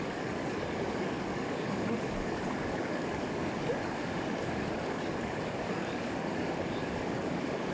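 River water flowing steadily, an even rushing with no breaks.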